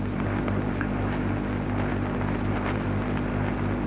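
Steady low hum with faint hiss and an occasional tiny tick: the background noise of an old 1939 radio recording.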